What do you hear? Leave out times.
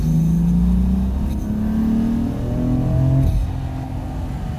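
BMW M4's S55 twin-turbo inline-six heard from inside the cabin, accelerating with its pitch rising.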